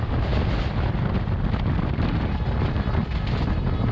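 A moving express train's steady running rumble at an open carriage window, with wind rushing over the microphone.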